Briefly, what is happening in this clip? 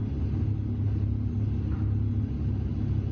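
Forklift engine running steadily with a low, even drone.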